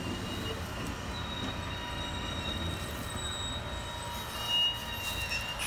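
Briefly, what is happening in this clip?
Four-car Kintetsu limited express train running slowly into the depot, its wheels clicking and knocking over the yard's rail joints and points.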